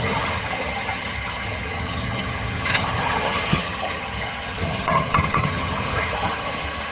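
A metal spoon stirring and folding chili-paste-coated napa cabbage in a plastic basin, a soft wet squishing of the leaves. A little before five seconds in, the spoon knocks three times in quick succession against the basin, the loudest sounds here.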